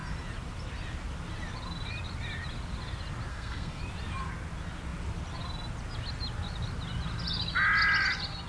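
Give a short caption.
Birds calling.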